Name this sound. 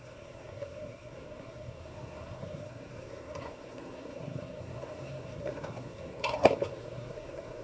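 simmering pot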